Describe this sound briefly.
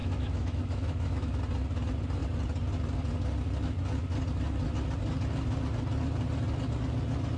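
Drag-race Chevrolet Vega's engine heard from inside the caged cockpit.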